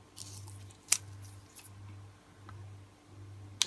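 A thin sheet of holographic nail transfer foil rustling and crinkling as it is handled, with a sharp crackle about a second in and a louder one near the end.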